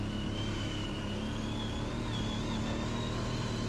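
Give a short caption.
ATV engine running steadily under way, with a high whine that climbs and drops a few times as speed and throttle change.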